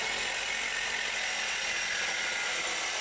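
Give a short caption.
Cordless reciprocating saw cutting through 35 mm copper pipe.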